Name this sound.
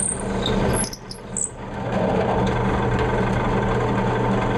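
drill press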